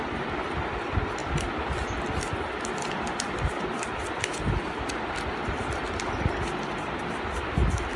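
A small slip of paper being folded by hand: light crackles and rustles of paper, with a few soft thumps of hands on cloth, over a steady background hiss.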